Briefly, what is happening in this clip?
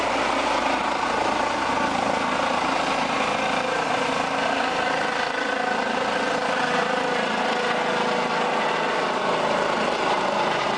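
Eurocopter EC135 twin-turbine helicopter lifting off from a low hover and climbing away. Its rotors and turbines make a steady, even rush of noise with a faint whine running through it.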